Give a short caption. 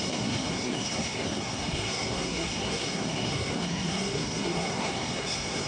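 Jet aircraft engines running steadily: an even rush of noise with high, constant whining tones.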